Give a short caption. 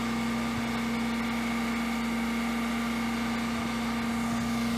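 The truck's Cummins six-cylinder turbo diesel engine running at a steady speed.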